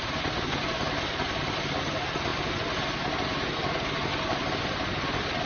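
Single-cylinder stationary diesel engine running steadily, driving a homemade circular sawmill whose blade spins without cutting. Near the end a higher hiss comes back in.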